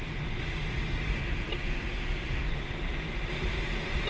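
Steady rush of air past the canopy of an ASK 13 glider in flight, heard from inside the cockpit.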